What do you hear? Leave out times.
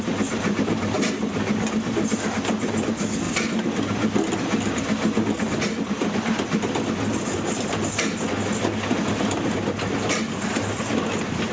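Narrow-gauge steam locomotive No. 101 working along the line at speed: a steady, even run of exhaust beats mixed with the rumble and clatter of the wheels on the track.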